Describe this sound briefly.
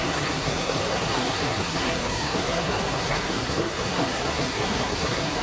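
Steady running noise inside a moving monorail car, with a low rumble.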